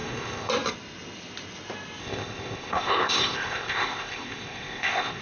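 A metal spatula clanking against the side of an aluminium pan while stirring thick cooked dal: one sharp clank, a cluster of clanks midway, and another near the end.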